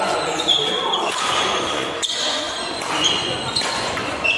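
Badminton players' court shoes squeaking in short chirps on a sports-hall floor during a fast rally, with a sharp racket strike on the shuttlecock about two seconds in, in an echoing hall.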